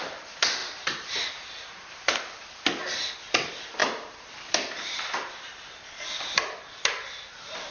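A crawling baby's hands slapping a hardwood floor and wooden stair treads: a string of irregular sharp slaps, roughly two a second.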